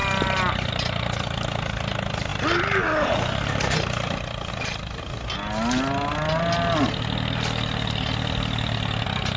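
Cow mooing three times, at the start, about two and a half seconds in and about five and a half seconds in, over the steady low drone of a tractor engine.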